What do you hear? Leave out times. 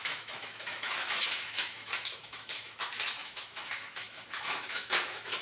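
Rubber-gloved hands handling a cloth and a small item.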